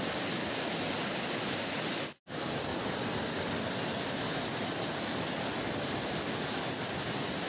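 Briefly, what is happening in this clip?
Steady roar of falling water from a large waterfall.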